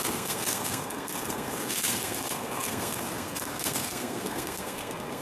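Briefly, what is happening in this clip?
Irregular soft rustling and light crackling of movement through dry ground cover outdoors.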